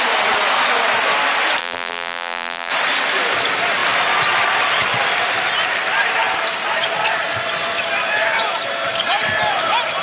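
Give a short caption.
A basketball being dribbled on a hardwood court, its bounces heard as sharp knocks over the steady noise of an arena crowd.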